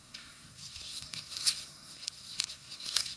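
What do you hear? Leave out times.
Thin Bible pages being flipped and turned by hand: a few quick paper rustles.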